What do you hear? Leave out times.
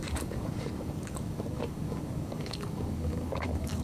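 Close-miked chewing and biting of fried skewered street food.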